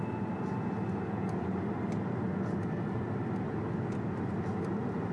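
Steady road and engine noise heard inside a moving car's cabin, with a few faint, scattered light ticks.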